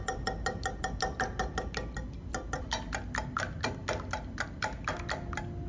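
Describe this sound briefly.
Metal wire whisk beating eggs in a glass bowl.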